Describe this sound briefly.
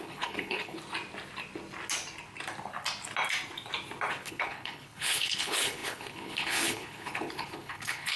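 Close-up eating sounds of seafood paella: a spoon clinking and scraping on a ceramic plate, mixed with chewing, sucking and wet mouth smacks as rice and shellfish are eaten. The sounds come as a string of short clicks and smacks.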